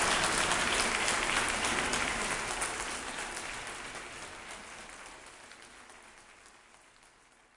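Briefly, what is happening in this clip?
Audience applauding.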